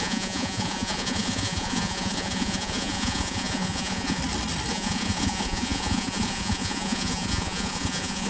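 Stick-welding arc of a 5/32-inch E6010 electrode burning along a steel pipe joint: a steady crackling hiss with a low hum underneath.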